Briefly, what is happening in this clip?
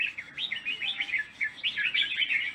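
Caged red-whiskered bulbul singing: short, quick phrases of bright notes, repeated over and over with brief pauses. The keeper judges it a good voice with no faults.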